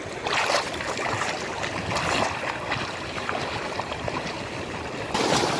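Sea water splashing and sloshing as a swimmer breaststrokes away from a camera held at the water's surface, water lapping against the microphone. About five seconds in it changes to small waves washing up on a sandy shore.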